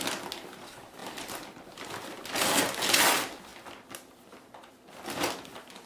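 Gift wrapping paper and tissue paper crinkling and rustling in uneven bursts as a toddler pulls it off a present, the loudest burst about two and a half seconds in.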